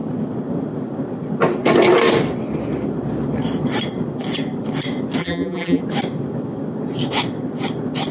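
A piston ring's end being ground on a hand-cranked ring filer's abrasive wheel: one longer rasping scrape about two seconds in, then a run of short, sharp scrapes about two a second, with a few more near the end.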